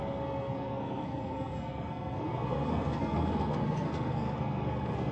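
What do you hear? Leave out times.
Inside the cabin of a Neoplan AN459 articulated bus, heard from the back seats: the diesel engine and automatic transmission running under way.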